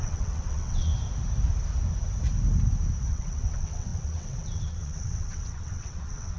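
Steady, high-pitched insect drone of crickets or cicadas, under a loud low rumble. Two short falling chirps stand out, one about half a second in and another about four and a half seconds in.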